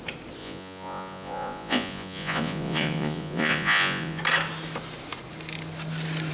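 Metal clicks and clinks as a crankshaft pulley is worked off its shaft with a bolt-on puller, the sharpest of them coming from about one and a half seconds in, over a low steady hum.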